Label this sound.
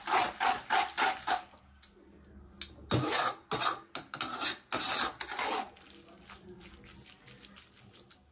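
tongs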